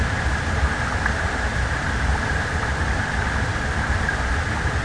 Lithuania, Pakalniai dam explored
4 tracks: 2 omnis and 2 hydros on the dam
10 July 2017, 12:25